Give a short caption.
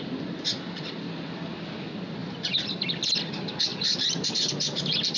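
Budgerigars chirping and chattering in bursts of rapid, sharp high chirps, with quieter stretches between the bursts.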